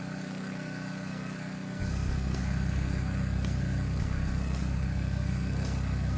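Pressure washer running steadily. About one and a half seconds in, a deeper low note comes in and the sound grows a little louder.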